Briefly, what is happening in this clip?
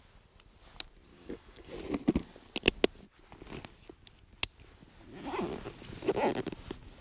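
Rummaging through a backpack of fishing gear close to the microphone: irregular rustling of fabric and plastic with scattered sharp clicks.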